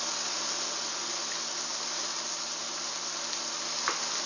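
Sliced onion and garlic sizzling in oil in a stainless steel pan, a steady frying hiss. A single knock about three and a half seconds in, from the knife cutting through a tomato onto the wooden cutting board.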